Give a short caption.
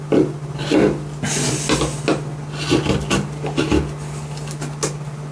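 Mora Companion MG carbon-steel knife carving a pine block.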